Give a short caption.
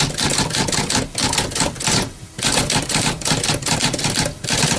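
Typewriter keys clacking in a rapid run of strikes.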